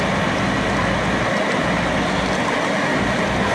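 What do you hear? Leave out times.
Diesel engines of fire apparatus running steadily at the fire scene, a constant rumble with a steady low hum.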